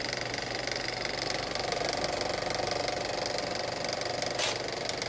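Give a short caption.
Windmill gear machinery running.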